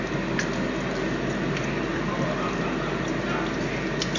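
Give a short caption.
White cane vinegar poured from a plastic bottle into a stainless steel pot of onions and chillies, a steady stream splashing onto the vegetables over a low steady hum.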